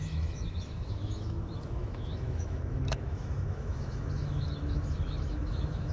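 Riverside ambience: a steady low rumble with birds chirping throughout, and a single sharp click about three seconds in.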